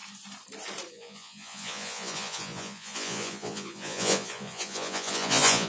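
Clear plastic wrapping around a new mattress rustling and crinkling as the mattress is lifted and shifted, loudest about five and a half seconds in.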